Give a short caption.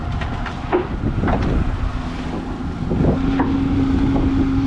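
Small fishing boat under way at sea: its engine hums steadily under wind on the microphone and water washing past the hull, with scattered light knocks on board.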